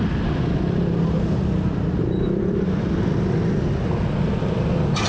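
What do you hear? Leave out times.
Vespa S125 scooter's single-cylinder engine running at a steady low idle in slow street traffic.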